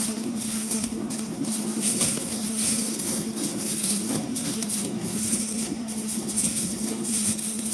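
Thin plastic ice-pop bag being rolled and twisted between the fingers, crinkling softly and irregularly, over a steady low hum.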